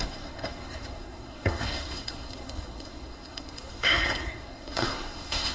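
Metal measuring cup knocking and clinking against glass canning jars as sliced onions are tipped in. There is a single knock about one and a half seconds in, then a few more near the end, one with a short ring.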